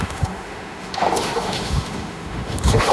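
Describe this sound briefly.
Hooked smallmouth bass thrashing and splashing at the surface against the rocks in several separate bursts.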